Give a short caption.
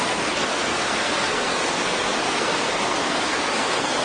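Whitewater rapids rushing steadily over boulders, a constant loud roar of churning river water.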